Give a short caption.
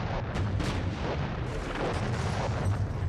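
Artillery bombardment: heavy guns firing and shells bursting in repeated loud booms with rumbling between them.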